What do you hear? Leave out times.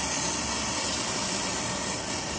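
Hand-held propane torch hissing steadily as it heats the generator of a Coleman 425E camp stove, with the stove's diesel flame burning alongside; the torch is trying to get the diesel hot enough to vaporise into a clean blue flame.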